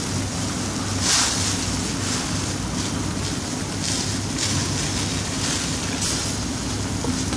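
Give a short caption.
Curry simmering in a stainless steel wok.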